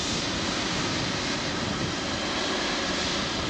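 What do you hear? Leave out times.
A Boeing 777-300ER's General Electric GE90 turbofans at low taxi power as the airliner rolls off the runway and turns past on the exit taxiway after landing: a steady, low jet-engine sound.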